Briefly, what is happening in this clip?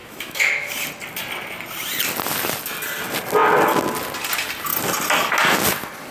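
Loose steel MIG welding wire scraping and rattling as it is drawn out of the welding gun, with scattered knocks and clatter from the gun being handled.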